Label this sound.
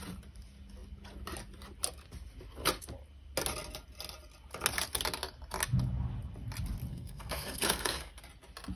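wire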